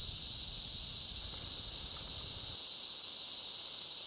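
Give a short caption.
Steady high-pitched insect chorus, an unbroken shrill buzz.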